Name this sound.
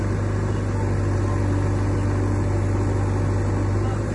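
backhoe engine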